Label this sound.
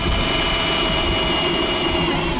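power tool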